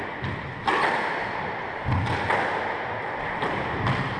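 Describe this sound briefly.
A squash rally.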